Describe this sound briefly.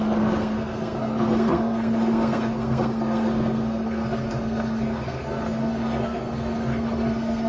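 Front-loading washing machine's motor whirring as the drum turns slowly with wet laundry.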